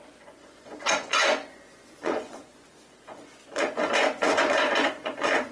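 Clear plastic bag crinkling and rustling as it is handled, in a few short bursts and then a longer stretch from about three and a half seconds in.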